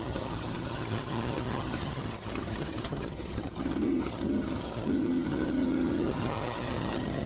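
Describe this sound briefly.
Husqvarna TE 250i two-stroke dirt bike engine revving up and down again and again as it is ridden through rough, rutted trail.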